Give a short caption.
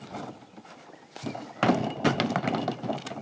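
Knocks, clatters and scrapes of an inflatable rubber dinghy being carried and set down on wooden dock boards, with indistinct voices.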